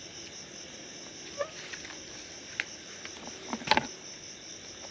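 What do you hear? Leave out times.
Crickets and other night insects trilling steadily, a constant high-pitched chorus. A few sharp crackles break in now and then.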